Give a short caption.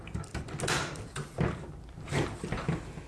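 Plastic top-rack adjuster parts of a dishwasher being worked and snapped onto the wire rack: irregular clicks and light knocks of plastic against the coated wire, about a dozen over the stretch.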